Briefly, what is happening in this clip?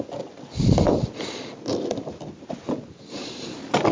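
Rivet gun setting blind rivets through a steel hinge bracket into a polyester bonnet: a run of irregular clicks and clunks as the tool is worked.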